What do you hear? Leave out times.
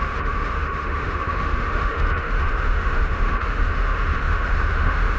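Riding noise from a Honda Silverwing 600 maxi-scooter underway at a steady speed: a constant rush of wind over the microphone with the engine's drone under it.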